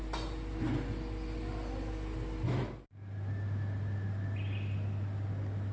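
A metal skimmer scraping and knocking against a large pilaf kazan as the rice is stirred, with a louder knock just before the sound cuts off abruptly. It is followed by a steady low hum.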